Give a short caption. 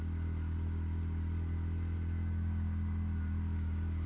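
Motorcycle engine running as the vehicle rides along a road, with steady road noise.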